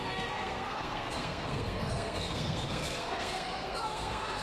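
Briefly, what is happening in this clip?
Basketball being dribbled on a hardwood gym court, with a steady mix of voices from players and the crowd.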